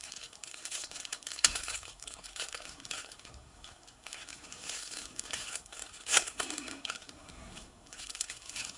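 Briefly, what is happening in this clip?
Foil wrappers of 2023 Bowman Draft Jumbo card packs crinkling and tearing as packs are opened by hand: faint, irregular crackling with a few sharper crackles.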